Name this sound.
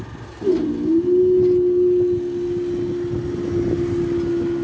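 barrier motor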